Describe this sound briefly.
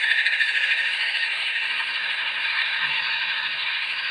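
Blade Nano S3 micro RC helicopter hovering close overhead: a steady high whine from its electric motor with the fast, even buzz of its spinning rotor blades.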